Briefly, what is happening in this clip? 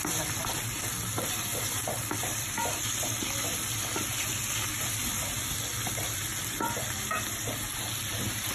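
Prawns and squid sizzling in oil in a frying pan while being stirred, with a steady hiss and scattered sharp clicks of a utensil knocking against the pan.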